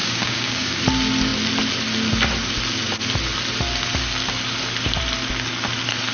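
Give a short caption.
Kung pao chicken stir-frying in a hot pan with a steady sizzle.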